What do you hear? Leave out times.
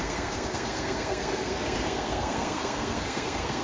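Road traffic: a vehicle engine humming steadily over a wash of outdoor noise.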